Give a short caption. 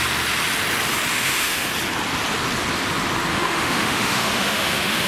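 Road traffic on a wet road: tyres hissing through standing water.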